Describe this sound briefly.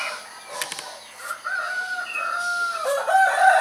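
Roosters crowing, several long calls overlapping.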